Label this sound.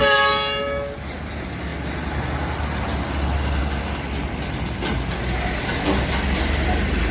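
truck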